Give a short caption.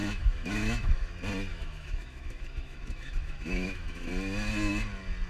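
Two-stroke Suzuki RM motocross bike engine heard from on board, ridden on a dirt track.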